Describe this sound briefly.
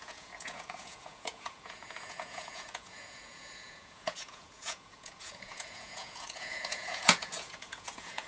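Hands handling small items and packaging: scattered light clicks and taps at irregular intervals.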